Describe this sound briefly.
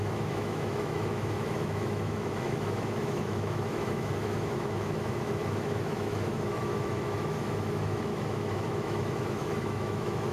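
Powerboat engine running steadily at a cruising speed of about 20 knots (24 mph), with the rush of the churning wake behind the stern.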